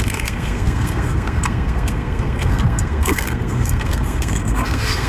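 A man biting into and chewing cooked crab, heard as a few short crunches and mouth smacks. Under them runs a steady low rumble of wind on the microphone.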